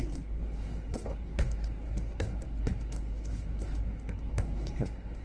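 Typing on a computer keyboard: irregular, fairly faint key clicks as code is entered, over a steady low hum.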